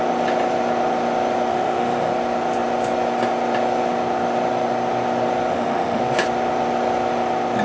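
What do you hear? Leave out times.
Steady machine hum made of several fixed tones, with faint, scattered light clicks and ticks over it; no hammer blows.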